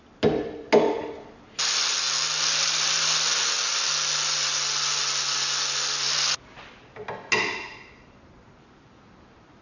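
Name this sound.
angle grinder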